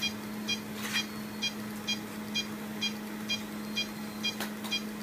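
Surgical patient monitor giving its pulse beep: a short high beep about twice a second, in step with the anaesthetised dog's heartbeat, over a steady low hum.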